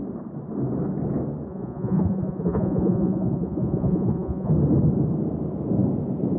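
Thunder rolling: a long, low rumble that comes in suddenly, then swells and eases in several waves.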